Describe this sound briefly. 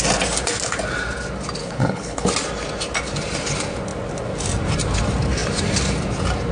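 Utility knife blade slicing thin shavings off the edge of a Depron foam strip.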